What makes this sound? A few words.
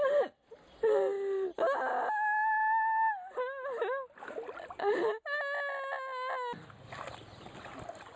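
woman crying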